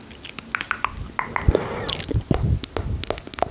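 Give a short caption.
Close-miked ASMR clicking sounds into a condenser microphone.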